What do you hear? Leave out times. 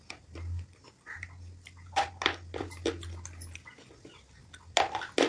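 Slate pencils being bitten and chewed up close.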